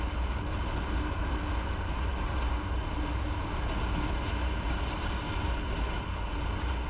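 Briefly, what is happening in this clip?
Motorcycle riding at speed.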